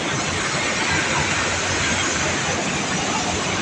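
Steady rushing hiss of steam venting from a sugar mill, with no breaks or rhythm.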